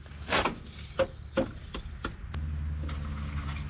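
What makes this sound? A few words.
car engine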